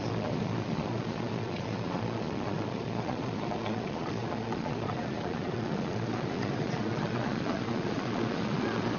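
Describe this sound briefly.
Steady rain falling with wind blowing through trees, a few drops tapping close by.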